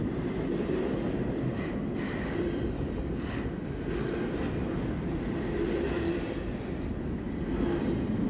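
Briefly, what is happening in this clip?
Double-stack container freight train rolling past close by: a steady rumble of steel wheels on rail, with repeated clicks as the wheels cross rail joints.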